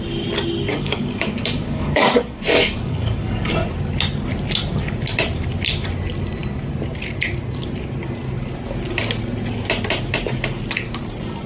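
Close-miked eating of small garlic-butter sea snails (ốc cà na): sharp clicks of the shells being picked up and handled, with sucking and chewing between them.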